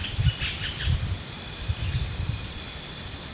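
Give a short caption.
Insects trilling outdoors.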